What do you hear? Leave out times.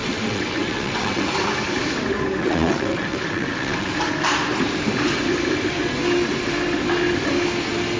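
MakerBot desktop 3D printer running a print.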